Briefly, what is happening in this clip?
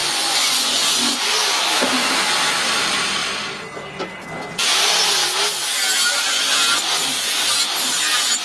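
Chicago Electric angle grinder with a cut-off wheel cutting steel square tubing, its motor pitch wavering as the wheel bites.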